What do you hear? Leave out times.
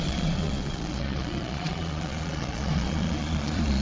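Diesel truck engine running as the truck pulls away.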